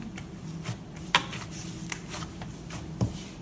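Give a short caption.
Hands stretching, folding and squeezing a soft, buttery blue slime, making faint irregular sticky clicks and small pops.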